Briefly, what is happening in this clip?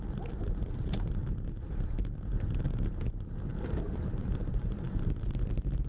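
Wind buffeting an action camera's microphone while riding: a steady, loud low rush of wind noise.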